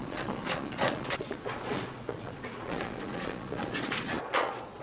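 Combination padlock on a metal school locker being worked: the dial clicks irregularly, several times a second, along with small metallic knocks and rattles, and a sharp metal clack near the end.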